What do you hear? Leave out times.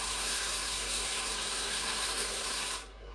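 STAHLWERK MIG 135 M IGBT inverter welder laying a gas-shielded MIG bead with 0.8 mm wire under an argon mix gas.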